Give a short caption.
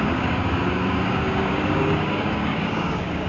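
Ashok Leyland MSRTC bus's diesel engine heard from inside the cabin, pulling along the highway.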